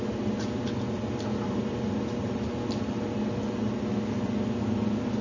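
A steady mechanical hum of a running machine, with a few faint clicks scattered through it.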